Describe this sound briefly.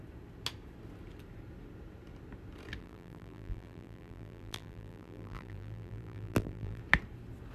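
Sporadic light clicks and taps of diamond painting work, a drill pen and round resin drills being handled.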